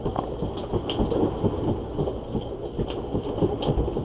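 Dense crackling and rumbling handling noise: plastic bags rustling as a hand rummages through a bin of packets, with the camera being moved and rubbed about.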